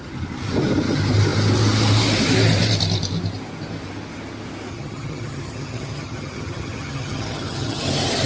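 Two motor vehicles pass close by on wet asphalt, one about one and a half seconds in and a jeepney near the end. Each brings a low engine hum and a hiss of tyres on the wet road that swells and fades.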